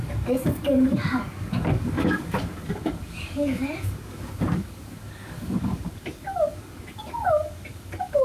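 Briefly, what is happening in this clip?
A child's faint, soft wordless vocal sounds with light rustling, ending in three short falling squeaks.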